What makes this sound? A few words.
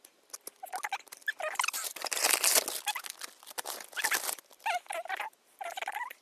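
animal calls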